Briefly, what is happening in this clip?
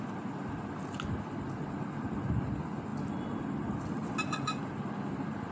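Two people biting and chewing fried samosas over a steady background hum, with faint soft clicks.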